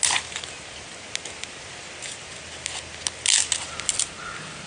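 Dry wood cracking with sharp snaps: one loud crack just after the start, a quick cluster of cracks about three and a half seconds in, and two smaller snaps soon after.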